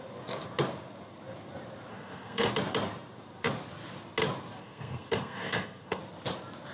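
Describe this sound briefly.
Irregular light clicks and taps, some in quick clusters, from hands handling a small spray can and pressing a glued plexiglass sheet onto a PVC foam (Forex) panel.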